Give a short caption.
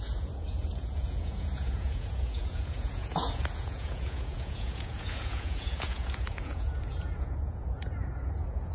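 Outdoor ambience dominated by a steady low rumble of wind on the microphone, with a few faint rustles and light knocks from movement in long dry grass.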